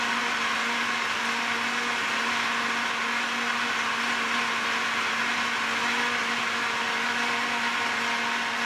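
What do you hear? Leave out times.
A few clicks and knocks.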